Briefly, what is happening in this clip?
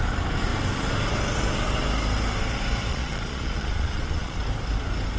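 Vehicles driving past one after another, among them an old military jeep and a small army truck as well as ordinary cars.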